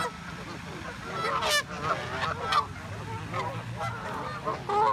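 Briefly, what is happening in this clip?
A flock of Canada geese honking, many calls overlapping one another without a break.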